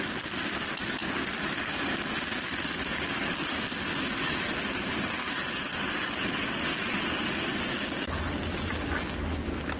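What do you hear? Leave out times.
Portobello mushrooms and yellow capsicum sizzling steadily in a frying pan on a portable gas stove, with a few light clicks.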